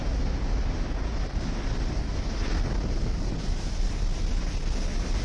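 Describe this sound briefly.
Strong wind buffeting the microphone over the rush of breaking waves and churning foam along a container ship's hull in rough seas.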